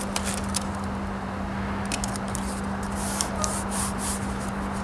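Blue painter's tape being pulled off its roll, torn and pressed onto a car's trunk lid: a few short, scratchy rustles, the clearest between about two and a half and four and a half seconds in, over a steady low hum.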